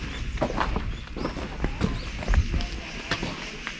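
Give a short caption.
Footsteps on a paved road: a few irregular steps with sharp little clicks, under faint high chirps.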